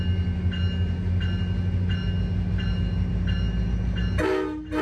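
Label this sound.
train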